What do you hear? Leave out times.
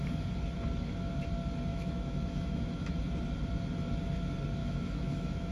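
Stuttgart Zacke rack railway car running downhill on its rack track, a steady low rumble with a constant whine on top and a few faint clicks.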